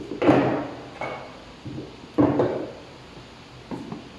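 Handling noises as a roll of electrical tape and tools are taken up: about five short scrapes and knocks, the loudest just under half a second in and a little before two and a half seconds in.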